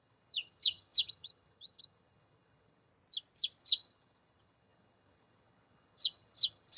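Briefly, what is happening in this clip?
Newly hatched chicken chicks peeping: short, high peeps that fall in pitch, in three bursts of three to six peeps.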